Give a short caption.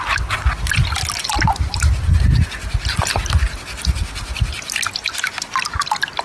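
Water sloshing and splashing in a plastic gold pan as it is swirled and dipped in a tub of water, with drips and small splashes falling back into the tub.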